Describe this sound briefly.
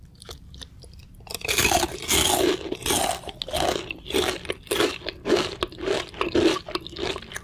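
Close-miked crunching bites and chewing of crispy, batter-coated Korean fried chicken, the crust crackling in rapid, dense crunches.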